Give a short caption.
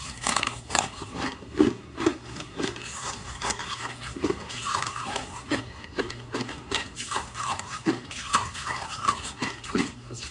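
Hard frosted ice being bitten and chewed.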